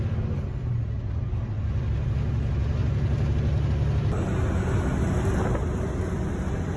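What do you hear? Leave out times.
Loaded grain semi truck driving down the road, heard from the cab: steady low engine and road rumble with wind noise.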